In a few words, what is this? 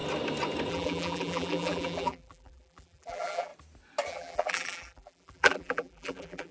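sewing machine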